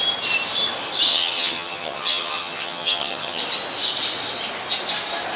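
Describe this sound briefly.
Birds chirping over and over.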